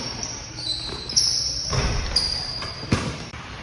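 A basketball dribbled on a hardwood gym floor: several bounces, unevenly spaced, each with a short echo.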